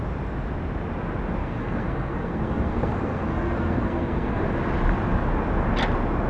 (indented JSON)
{
  "title": "Żołnierska, Olsztyn, Poland - Obserwatorium - Wschód",
  "date": "2014-06-03 16:53:00",
  "description": "Recorded during audio art workshops \"Ucho Miasto\" (\"Ear City\"):",
  "latitude": "53.77",
  "longitude": "20.49",
  "altitude": "141",
  "timezone": "Europe/Warsaw"
}